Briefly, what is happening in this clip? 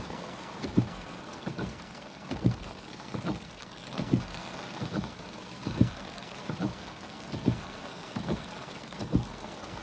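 Heavy rain drumming on a car, heard from inside.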